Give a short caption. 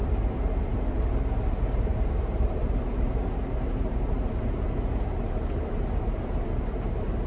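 Scania Citywide city bus moving at speed, heard from inside at the driver's seat: a steady low rumble of engine and road noise, with faint engine tones drifting slowly in pitch.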